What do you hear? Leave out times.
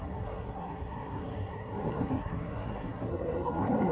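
Electric commuter train running, heard from inside the front car: a steady rumble of wheels on rail with a constant hum.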